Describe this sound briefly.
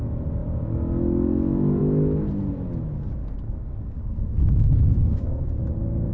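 2017 Ford Fusion Sport's twin-turbo V6 running under hard driving over low road and tyre rumble.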